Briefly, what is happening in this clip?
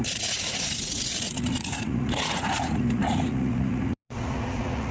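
Turning gouge cutting the face of a spalted gumbo limbo bowl spinning on a wood lathe.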